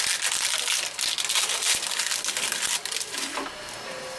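Crinkling and rustling of a foil trading-card pack and its cards being handled, with a few sharp clicks, for about three seconds before it dies down.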